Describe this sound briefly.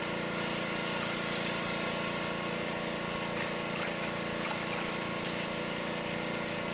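Small engine-driven water pump running steadily, a constant hum with several steady tones, pumping the water out of the ditch.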